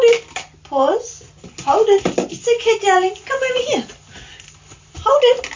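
Only speech: a woman talking in a high-pitched voice in short phrases.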